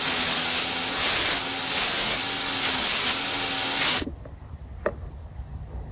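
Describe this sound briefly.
Belt grinder running, with a steel letter-opener blade ground against the belt in repeated passes, a dense hiss over the motor hum.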